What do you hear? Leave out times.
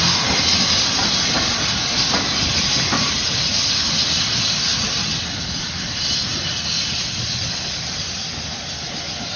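Steam locomotive hissing loudly, with scattered knocks and clanks.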